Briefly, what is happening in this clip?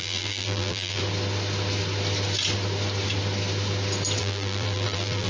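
Kitchen knife cutting through soft steamed dumplings and scraping on a paper plate: several short, faint, scratchy strokes.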